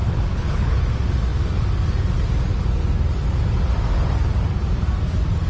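Yamaha Aerox scooter riding along at a steady pace: its single-cylinder engine and wind buffeting the bike-mounted action camera's microphone make a steady, loud low rumble, with road and traffic noise above it.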